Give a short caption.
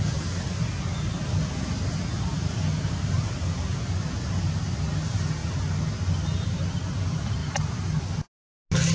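Steady low rumble throughout.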